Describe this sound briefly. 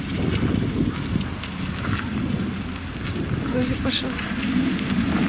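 An SUV towing a loaded trailer drives off and turns around on a wet road: a low engine and tyre rumble that swells and fades, with crackling noise over it.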